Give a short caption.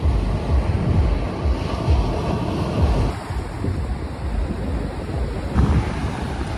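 Ocean surf washing onto a sandy beach, with strong wind buffeting the microphone in uneven low rumbles.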